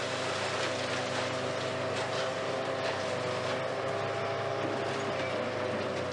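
Hitachi Kiesel KMC520 high-reach demolition excavator at work: its engine and hydraulics run with a steady whine of several held tones over a constant hiss, with light crackling as its jaws break concrete and rubble falls.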